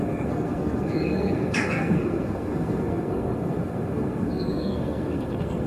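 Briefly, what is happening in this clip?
Outdoor ambience with birds calling.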